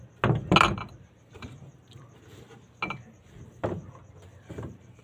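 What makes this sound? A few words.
jars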